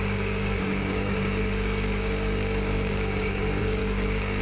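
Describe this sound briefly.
KTM 690 Duke's single-cylinder engine under hard riding, its revs rising and falling several times as it is worked through the gears, over a steady rush of wind.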